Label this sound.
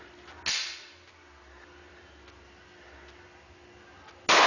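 gunshot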